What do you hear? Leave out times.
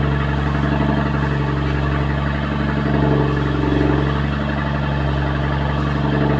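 The boat's engine drones steadily, heard from on board among the passengers.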